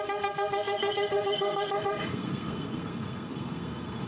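Passing bus's horn sounding in rapid, even pulses, about six a second, stopping about two seconds in; after that the bus's engine and tyres go on as it drives by.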